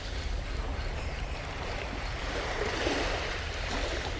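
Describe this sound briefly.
Steady wind and small waves washing at the edge of a sandy beach, with a low rumble underneath.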